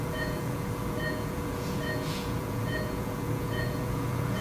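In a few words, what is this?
patient monitor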